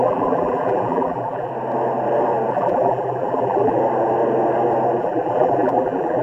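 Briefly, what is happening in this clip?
Grumman F-14A's twin Pratt & Whitney TF30 turbofans running at full thrust in afterburner as the jet takes off and climbs away, a steady loud rush of jet noise.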